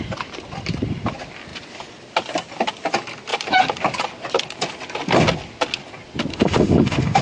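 White Shamo chickens pecking grain from a plastic feed bowl: an irregular run of sharp clicking taps of beaks on the plastic and the grain, with one louder knock about five seconds in.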